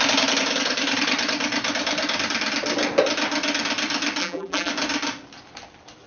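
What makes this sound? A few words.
toy motor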